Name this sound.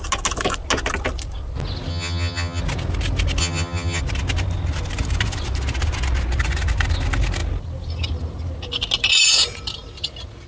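metal fittings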